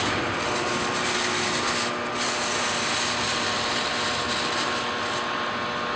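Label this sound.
industrial fan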